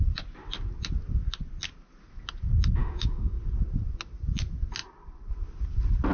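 Cooked yabby shell being cracked and pulled apart by hand: a run of sharp, irregular clicks and small cracks, about two a second, over low rumbling handling noise.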